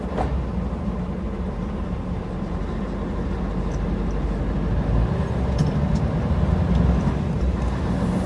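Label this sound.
truck engine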